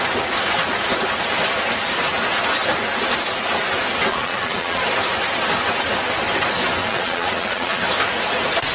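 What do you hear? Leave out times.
Storm noise: strong wind with hail and heavy rain pelting down, a dense, steady roar.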